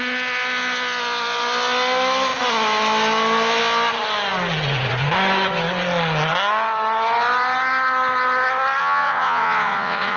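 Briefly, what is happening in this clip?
Toyota Corolla GT rally cars' engines revving hard at full throttle through several stage passes. The pitch climbs steadily and drops sharply at each gear change or lift, many times over.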